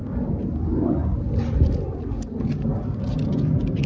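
Low wind-and-handling rumble on the microphone, with light metallic clinks and rattles through the second half as the propane hose's brass quick-connect fitting is handled.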